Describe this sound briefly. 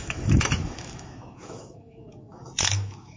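Asahi Pentax 35 mm film SLR being worked by hand with its back open.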